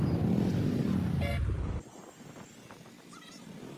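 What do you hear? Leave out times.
Riding a motorbike in road traffic: engine and wind rumble on the microphone, with a brief horn toot.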